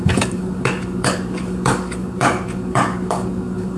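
Slime being squeezed and poked by hand, giving sharp popping clicks about every half second, seven or eight in all, over a steady low hum.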